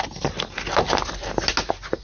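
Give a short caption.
Metal clicks and clinks of hand tools and parts being handled.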